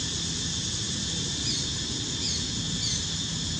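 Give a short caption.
Steady high-pitched droning of insects, over a low outdoor rumble.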